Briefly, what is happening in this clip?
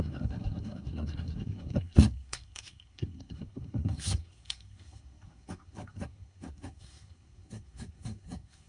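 Pencil drawing on a spiral-bound sketchpad.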